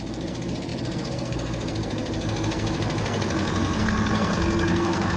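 A 1950 Land Rover Series 1's four-cylinder petrol engine running at low speed as it drives slowly through mud, getting louder as it comes up to and passes over.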